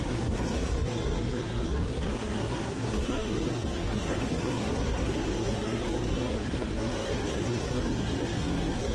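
Steady rushing outdoor noise with a low rumble that rises and falls slightly.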